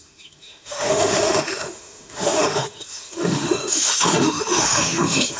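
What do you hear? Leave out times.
Hand-milking a buffalo.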